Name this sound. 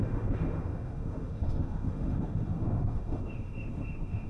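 thunder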